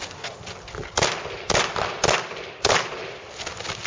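Handgun shots: four sharp reports, about half a second apart, starting about a second in.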